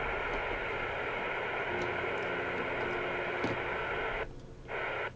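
Binatone 5 Star CB radio hissing steadily with receiver static from its speaker, cutting out twice for a moment near the end.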